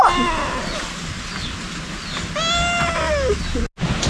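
Two animal calls: a short, loud call right at the start and a longer call about two and a half seconds in that holds its pitch, then falls off.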